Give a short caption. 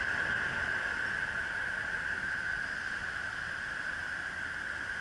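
Electric bicycle's motor whining steadily as it climbs a steep hill, over a bed of traffic and road noise.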